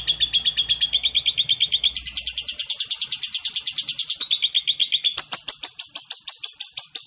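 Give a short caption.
Lovebird singing a long ngekek.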